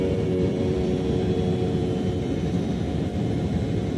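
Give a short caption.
Embraer E190's twin GE CF34 turbofan engines heard from inside the cabin during the climb after takeoff: a loud, steady rumble with a few steady tones in it.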